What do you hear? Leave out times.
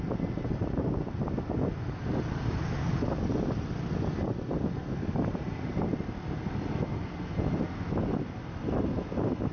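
Riding noise from a moving motorcycle: wind buffeting the microphone over engine and road traffic sound.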